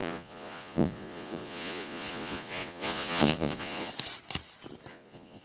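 Scuffling and clothing rustle against the camera with scattered knocks and scrapes on wooden boards, the loudest knock about three seconds in, as a man scrambles in a house cellar he has fallen into.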